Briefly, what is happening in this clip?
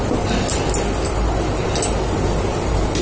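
Water boiling in a steel saucepan on a gas burner: a low steady rumble with scattered faint ticks and pops.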